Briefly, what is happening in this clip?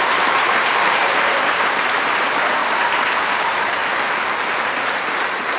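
Audience applauding.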